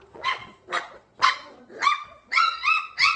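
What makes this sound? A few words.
puppy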